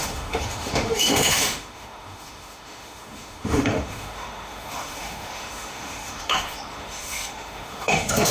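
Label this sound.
dishes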